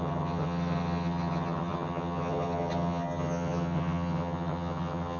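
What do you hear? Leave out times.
Britten-Norman Islander (Romaero-built BN-2B-26) flying overhead.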